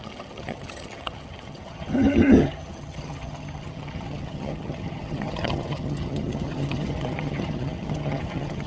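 Mountain bike rolling fast over a dirt singletrack: steady tyre rumble and rattle with wind noise on the helmet camera, getting louder partway through. About one and a half seconds in there is a brief loud wavering cry.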